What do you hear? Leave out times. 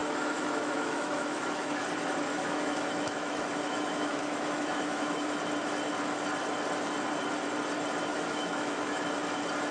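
Metal lathe running steadily with a constant hum.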